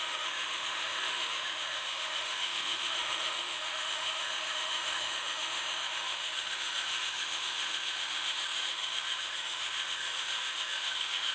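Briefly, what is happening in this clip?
HO scale model diesel train running on the layout track: a steady mechanical whir and rail rubbing with faint whining tones.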